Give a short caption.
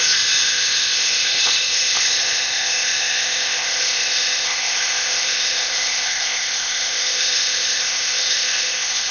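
Angle grinder with an abrasive disc grinding the steel blade of an old butcher knife: a steady motor whine over the hiss of the disc on metal.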